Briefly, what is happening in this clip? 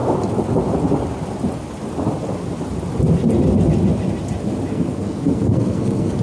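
Thunder rolling over steady rain.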